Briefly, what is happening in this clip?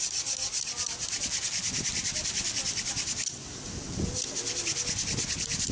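Hand drill for friction fire: a box elder spindle spun back and forth between the palms on a trumpet vine hearth board, making a fast, even rubbing of hands on the spindle and wood grinding on wood.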